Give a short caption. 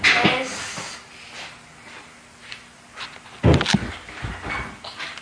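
Sharp clicks and taps from a small handheld object being handled.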